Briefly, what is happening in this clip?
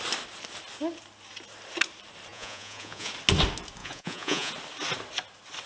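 Close rustling and crackling of clothing against the camera's microphone.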